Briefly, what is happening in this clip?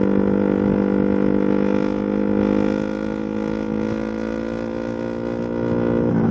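Motorcycle engine running while riding.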